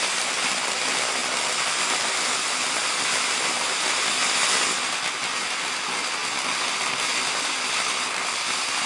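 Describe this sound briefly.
Caliber 'Wishful Thinking' 500 g firework fountain spraying sparks with a steady hiss.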